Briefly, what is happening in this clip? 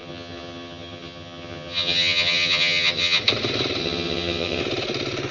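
Honda dirt bike engines running at low revs.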